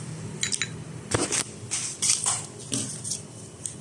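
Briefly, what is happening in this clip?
A spoon scraping and scooping cookies-and-cream ice cream in a bowl: a dozen or so short, sharp scrapes and crunches at an uneven pace.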